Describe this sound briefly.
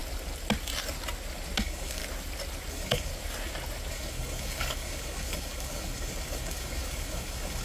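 Water trickling, with scattered sharp knocks and taps.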